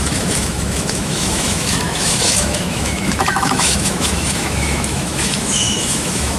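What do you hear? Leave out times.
Baby monkey scratching and rustling through dry leaves and soil on the forest floor.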